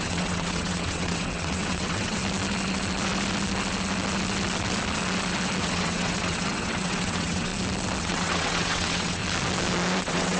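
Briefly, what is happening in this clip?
Quadcopter's electric motors and propellers humming steadily at one pitch, heard from the camera on board.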